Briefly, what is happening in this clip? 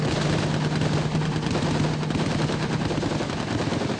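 Sustained machine-gun fire from guns mounted on a riverine patrol boat: rapid shots in long, dense strings.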